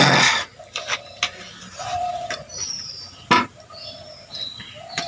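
A short loud rush of noise at the very start, then a single sharp knock about three and a half seconds in as a plastic water bottle is set down on the table. Birds chirp and call faintly in the background.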